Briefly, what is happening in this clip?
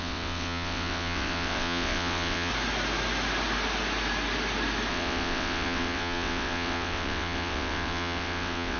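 Conveyor and bagging machinery running in a bulk urea handling plant: a steady low hum under a rushing noise.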